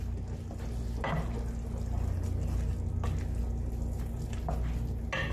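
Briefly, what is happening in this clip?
Wooden spoon stirring a sauce in a stainless steel skillet, with irregular sharp knocks and taps against the pan over a low steady hum.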